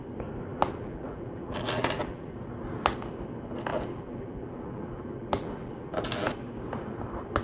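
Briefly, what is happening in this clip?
Small black plastic LEGO tread links clicking together one by one.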